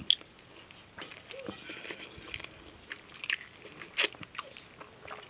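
A person chewing a mouthful of pakhala (water rice) close to the microphone, with a few short, sharp crunchy bites, the loudest about four seconds in.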